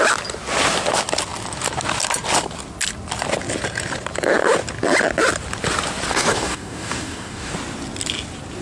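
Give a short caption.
Gear being handled on ice.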